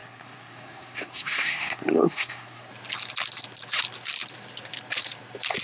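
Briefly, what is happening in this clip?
A cardboard box being opened, with a few short scrapes and rubs.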